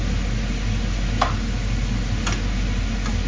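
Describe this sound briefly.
Pork cubes sizzling in a frying pan, with a metal spoon scraping and clinking against the pan in scattered strokes as the meat is stirred, over a steady low hum.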